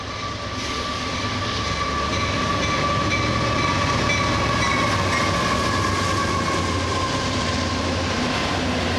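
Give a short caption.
A freight train of autorack cars passing close by.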